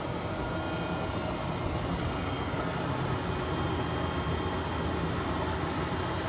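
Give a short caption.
Toshiba Shibaura TX-16 vertical boring mill running under power with a steady hum.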